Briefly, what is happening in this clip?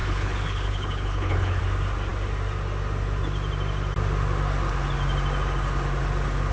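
A steady low mechanical hum of a running engine.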